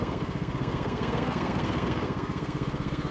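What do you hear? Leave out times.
Engine of an MTD-built Bolens riding mower running steadily.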